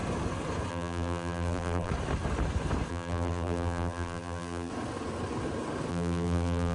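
Engine of an old farm machine, about 25 to 30 years old, running steadily, a little louder about five and a half seconds in.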